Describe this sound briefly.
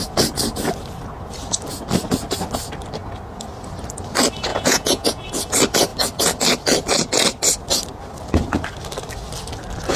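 Close-miked mouth sounds of eating bone marrow.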